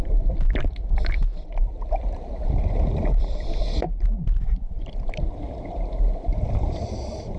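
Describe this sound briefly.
Underwater sound of scuba divers' exhaled bubbles.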